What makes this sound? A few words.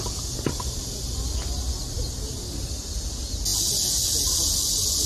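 tennis ball hit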